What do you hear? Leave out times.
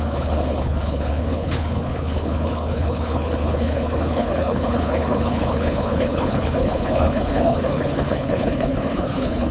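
Shantui DH17 C2 bulldozer's diesel engine running steadily under load as it pushes dirt.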